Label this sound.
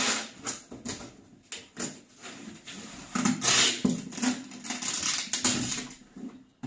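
packing tape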